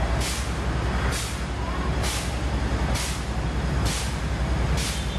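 Fire engine's diesel engine running hard to drive its water pump, a steady low rumble, with a short sharp hiss repeating about once a second.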